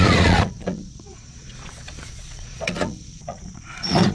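Cordless drill/driver running on a screw of the RV water heater compartment for about half a second, then stopping. A couple of light clicks follow. Near the end the drill is triggered again and starts to spin up.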